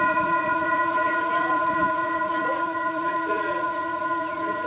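Tibetan singing bowl holding liquid paint, ringing after a strike from a felt mallet: a steady tone of several pitches at once that fades only slightly.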